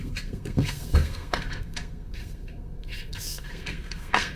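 Plastic-covered information sheets handled and turned over on a wooden desk: crinkling rustles and a few sharp taps, the loudest about a second in and near the end, over a steady low hum.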